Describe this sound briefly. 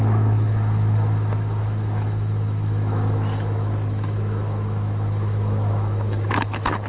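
A steady low droning hum, even in pitch, that sounds like a drone.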